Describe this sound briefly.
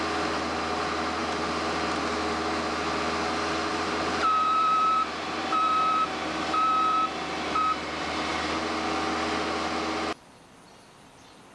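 Bobcat S150 skid-steer loader's diesel engine running steadily.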